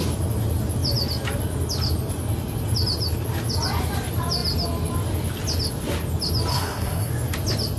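A small bird chirping over and over in the background: short, high chirps in twos and threes, about once a second, over a steady low hum.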